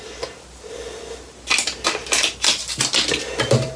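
A spoon clicking and scraping against a small bowl as gelatin powder is added and stirred into a paste. The light, quick clicks come in the second half.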